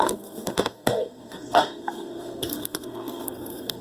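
Store-bought slime and its plastic tub handled as the slime is pulled out by hand: several sharp crackles and clicks in the first two seconds, then a few fainter clicks.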